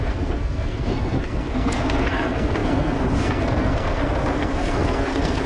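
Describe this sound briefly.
Wind buffeting the microphone of a camera riding on a mountain bike at race speed, a steady rushing roar with scattered clicks and rattles from the bike over the trail.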